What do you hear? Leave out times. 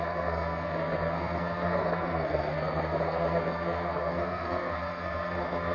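Blade 350QX quadcopter's four electric motors and propellers buzzing steadily, heard up close from the onboard camera.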